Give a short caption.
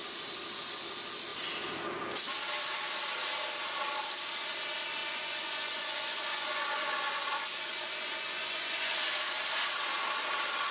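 Plasma torch of a CNC tube processor cutting square steel tube.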